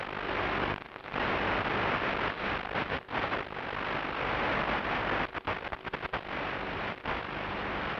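Steady static hiss on the analog FPV video link's audio channel as recorded by the DVR, broken by many brief cuts, about half a second in and repeatedly from the middle onward.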